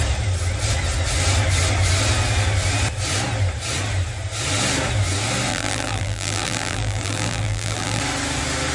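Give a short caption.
Ford 460 big-block V8 in an Econoline van running and revving under load as the van tries to pull in gear through its C6 automatic transmission, whose internal clutches are suspected to be slipping. The engine note rises and falls.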